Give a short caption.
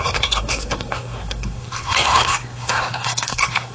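A paperboard product box being handled and opened: scattered scraping and rustling of cardboard flaps.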